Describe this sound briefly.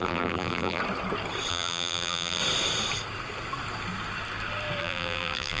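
Underwater sound picked up by a diver's camera: a faint, steady crackling hiss of the water, with the bubbling of scuba exhaust bubbles.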